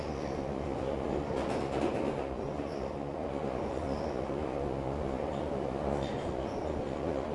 Soundscapes > Urban
London Underground, UK - Piccadilly Line, Turnpike Lane to Finsbury Park
London Underground - Piccadilly Line, Turnpike Lane to Finsbury Park
ambience, announcement, city, engine, line, london, metro, piccadilly, subway, train, transport, travel, tube, tunnel, underground